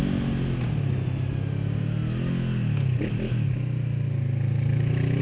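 Honda CB500F's parallel-twin engine running under throttle. The note rises and falls, drops sharply about three seconds in, then climbs steadily through the last few seconds as the bike accelerates.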